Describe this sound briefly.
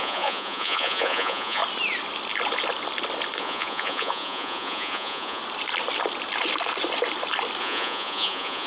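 Garden hose spray nozzle hissing steadily as it sprays onto wet soil and a muddy puddle, with frequent short taps and splashes from hens pecking in the puddle.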